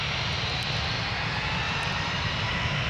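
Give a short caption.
Airbus A320 jet engines running as the airliner taxis and lines up, with whining tones that rise in pitch.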